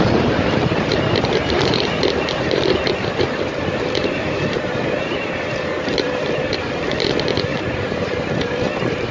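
Bike rolling over stone paving, with wind noise on the microphone and scattered light rattling clicks. A faint steady whine sets in about three seconds in.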